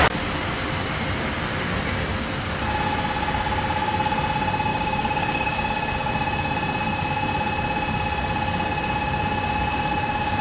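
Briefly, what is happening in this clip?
Diesel railcars running at a station.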